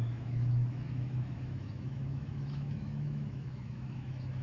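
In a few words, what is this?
engine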